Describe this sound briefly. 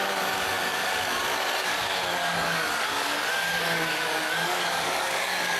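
Milwaukee M12 Hatchet 6-inch battery pruning saw, a small brushless chainsaw, running steadily as its chain cuts through a thick log to finish the cut.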